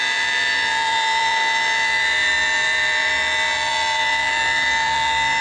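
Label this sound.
hydraulic pump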